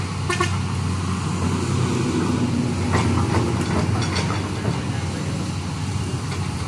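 LiuGong crawler excavator's diesel engine running steadily under hydraulic load as the boom and bucket swing, with a few brief squeaks over it about half a second in and again around two and a half to four and a half seconds in.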